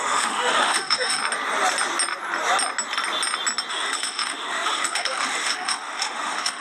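Busy street ambience: many voices chattering among motor traffic, with frequent small clicks and clatters, cutting in abruptly just after the start.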